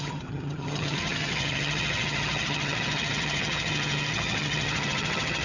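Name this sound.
jigsaw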